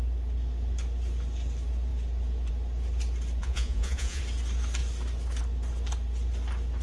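Paper pages of a stapled lab handout being lifted and turned, rustling, with a few light handling clicks, over a steady low background rumble.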